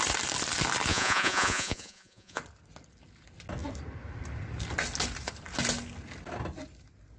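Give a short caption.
Brittle objects crushed under a car tyre: cracking, crunching and shattering in about five separate bursts.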